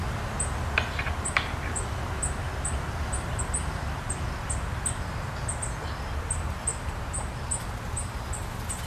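Short, high-pitched animal chirps repeating unevenly, about two or three a second, over a steady low rumble.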